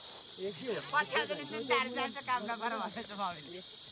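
A steady, high-pitched insect chorus shrilling without pause. Over it, people's voices call out for a few seconds in the middle, with no clear words.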